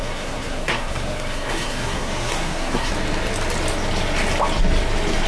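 Aquarium water sloshing and bubbling as a hand net is worked through the tank to catch a large snakehead, over a steady low hum. A sharp knock comes a little before the end.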